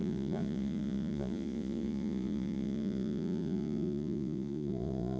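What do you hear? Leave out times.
Honda CBR600RR inline-four engine under way: the note falls as the bike slows.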